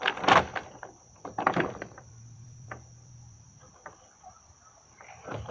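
Metal swing chains and the wooden swing frame knocking and rattling in a few sharp bursts as someone climbs onto a swing and flips around on it.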